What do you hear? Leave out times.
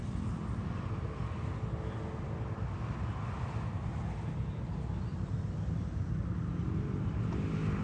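Vehicle engines running close by, a steady loud low rumble.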